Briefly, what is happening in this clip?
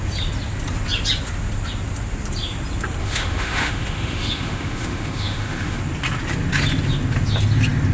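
Scattered small clicks and rustles of cats moving about on a plastic sheet and crunching dry kibble, over a steady low hum.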